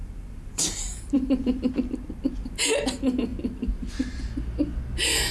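A man laughing in breathy chuckles: runs of short rapid pulses broken by sharp breaths, ending in a long exhale.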